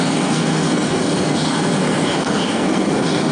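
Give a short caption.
Steady outdoor background noise with scattered short bird chirps.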